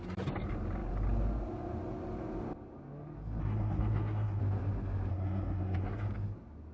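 Car engine and road noise heard from inside the car as it gathers speed from a crawl, a steady hum that dips briefly about two and a half seconds in and again near the end.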